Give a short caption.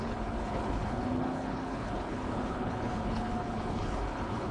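Chevrolet Corvette C8 Stingray's pushrod V8 (6.2-litre LT2) heard from inside the cabin while accelerating.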